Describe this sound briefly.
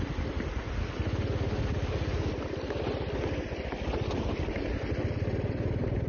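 Small motorbike engine running steadily while riding along a dirt track.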